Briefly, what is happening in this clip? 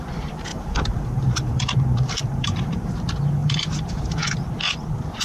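Small steel bolts being handled and slid into the bolt holes of an aluminium transmission valve body and TCM, giving a scatter of light, irregular metal clicks and taps.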